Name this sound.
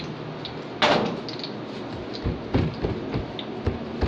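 baking tray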